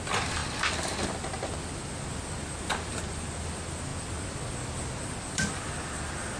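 Homemade robot arm moving under manual control: its cable-drum joint drives run faintly while the arm swings. Several sharp clicks come through, the loudest about five seconds in, followed by a faint steady high whine.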